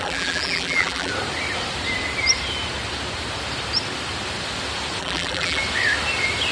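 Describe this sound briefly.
Outdoor street ambience: a steady background hiss with small birds chirping on and off, in short bursts of a few chirps.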